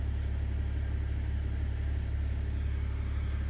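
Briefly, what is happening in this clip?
Crane truck's engine idling steadily, with a few sharp metallic clinks from work on a truck wheel during a tire change.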